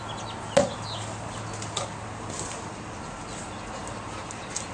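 A single sharp smack about a second in: a ball bounced hard off the ground to be chased by a Weimaraner. A faint low hum runs beneath it.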